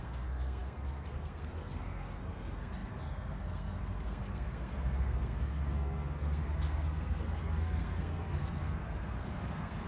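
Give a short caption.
Outdoor background: a steady low rumble with small birds chirping faintly.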